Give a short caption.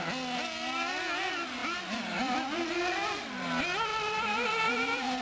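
Small nitro engines of two 1/8-scale radio-controlled off-road cars, an Associated RC8 buggy among them, revving up and down continually as they race.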